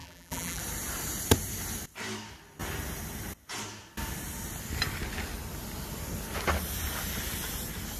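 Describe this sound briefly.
Compressed air hissing steadily through the test hose and fittings on a Framo cargo pump during a pressure leak test.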